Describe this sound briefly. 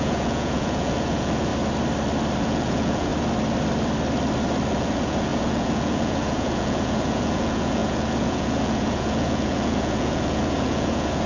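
Luscombe light plane's engine and propeller droning steadily in cruise flight, heard from inside the cabin.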